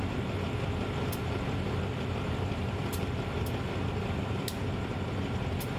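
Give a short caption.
State Railway of Thailand GE-A class diesel-electric locomotive idling while stationary: a steady diesel drone.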